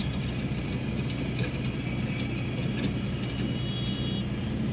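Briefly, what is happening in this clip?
Motor vehicle engine running steadily on the move, a low hum with a road-noise haze and scattered light rattles and clicks.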